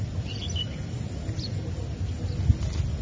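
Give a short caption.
Steady high-pitched insect drone, with a low rumble underneath and a few faint bird chirps scattered through.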